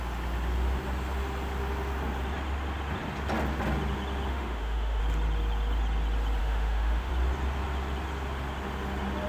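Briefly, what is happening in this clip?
Hitachi wheeled excavator's diesel engine running steadily under working load as the arm swings and dumps.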